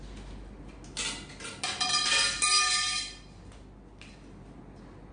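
Metal tubes of a fabric wardrobe's frame clanking together: a short clank about a second in, then about a second and a half of clattering with a ringing tone.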